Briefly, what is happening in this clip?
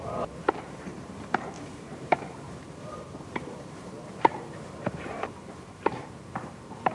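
Tennis ball struck back and forth with wooden racquets in a rally.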